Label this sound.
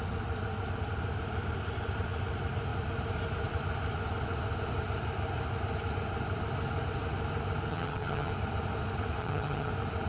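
diesel locomotive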